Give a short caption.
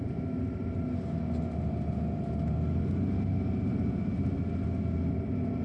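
Inside a 2007 MCI D4500CL coach bus under way, its Caterpillar C13 ACERT diesel engine running with a steady low rumble and a steady whine.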